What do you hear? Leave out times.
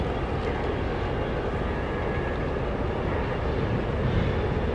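Steady rumble of a rotary railcar dumper tipping coal cars and dumping their coal.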